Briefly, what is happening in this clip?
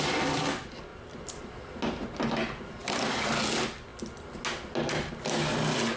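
Cordless drill with a 10 mm socket whirring in about six short runs as it backs out the bolts of the inner door panel one after another.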